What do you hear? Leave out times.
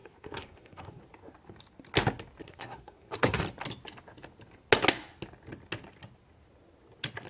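Plastic toy car hauler being handled: irregular clicks, taps and light scrapes of its plastic trailer parts as the side is opened and the ramp set down.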